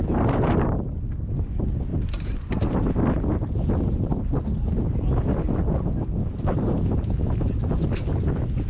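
Wind buffeting the microphone, a loud rumbling roar that surges and eases throughout, with a few faint clicks.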